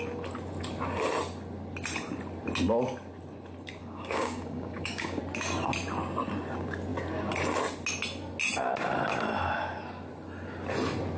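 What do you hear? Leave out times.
Close-up eating sounds: a metal spoon clinking against a small ceramic soup bowl and plate, with chewing between the clicks.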